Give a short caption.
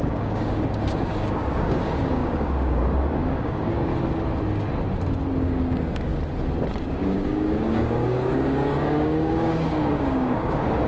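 Mazda MX-5 ND's four-cylinder engine heard through an Ulter-Sport centre-exit sports exhaust with its bypass valve closed, picked up from behind the rear bumper while driving. The revs repeatedly rise and fall over road noise.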